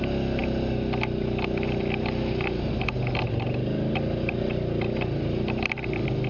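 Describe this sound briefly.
ATV engine running as the machine is ridden over a bumpy dirt trail, its pitch rising and falling with the throttle, with a constant rattle from the bumps.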